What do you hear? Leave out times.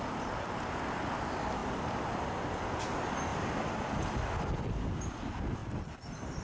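Steady city street traffic, with cars and a taxi passing and a New Flyer D60HF articulated diesel bus idling at the stop.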